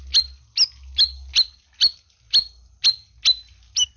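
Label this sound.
bulbul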